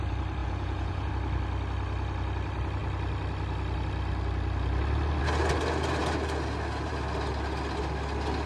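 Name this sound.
tractor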